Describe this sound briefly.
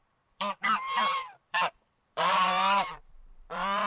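Goose honking over and over.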